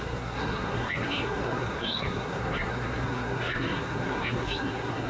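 Several birds singing faintly, a scatter of short chirps and quick rising and falling notes a few times a second, over the steady low hum and hiss of an old film soundtrack.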